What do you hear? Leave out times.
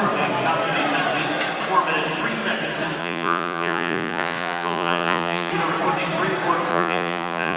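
Spectators in an ice hockey arena, many voices talking and calling out at once in a large, echoing hall.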